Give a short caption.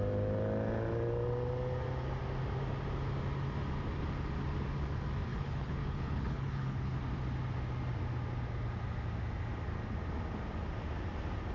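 Motorcycle engine running under way, with wind rushing over the microphone.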